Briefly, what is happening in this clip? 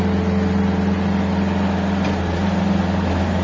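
Compact skid steer loader's engine running steadily.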